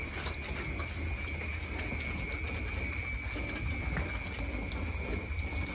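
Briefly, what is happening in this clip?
Pigs eating dry feed off a concrete floor: irregular small crunching and clicking from chewing and rooting.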